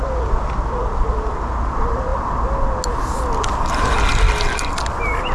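A pigeon cooing over and over in low, soft notes, over a steady low rumble of wind or river, with a few sharp clicks around the middle.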